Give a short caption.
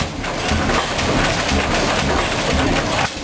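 Large antique stationary gas engine running, a continuous coarse noise with a few brief dips.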